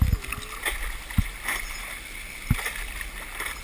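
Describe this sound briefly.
Paddling a stand-up paddleboard: paddle strokes splashing and dripping in the water.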